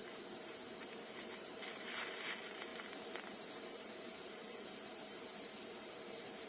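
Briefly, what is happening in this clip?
TIG welding arc on a snowblower drive sprocket.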